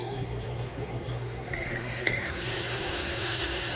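Vape hit from a Kayfun rebuildable atomizer on a 26650 mechanical mod: a click a little after two seconds in, then about a second and a half of faint hissing as the coil fires and air is drawn through it. The coil is due for rebuilding, by the vaper's own account.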